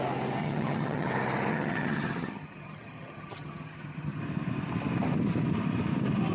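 A pickup truck's engine running steadily as it drives off along the road, then, after an abrupt break, a motorcycle approaching, its engine growing louder over the last few seconds.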